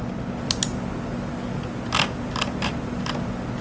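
Computer mouse clicking: a sharp double click just under a second in, then five softer, irregular clicks from about two seconds in, over a low steady hum.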